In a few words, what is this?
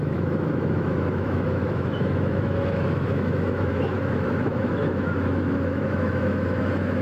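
excavator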